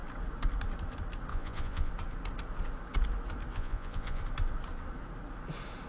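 Computer keyboard being typed on: a run of quick, uneven keystrokes entering a password into both password fields, stopping about four and a half seconds in.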